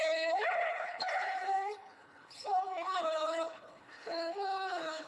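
A dog whining and howling in protest, in three long drawn-out calls with the pitch sliding up and down, coming out like "no, no, no".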